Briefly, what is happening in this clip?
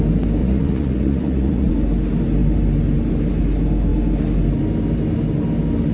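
Rear-mounted diesel engine of an ADL Pointer Dart single-decker bus working hard under way, a loud steady drone with the hoovering whine.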